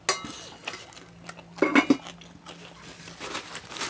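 Eating-table handling sounds: a ringing clink of a small ceramic sauce bowl about half a second in, a few louder knocks about halfway through, then a patter of small crackling clicks as crispy fried pork knuckle is pulled apart by hand.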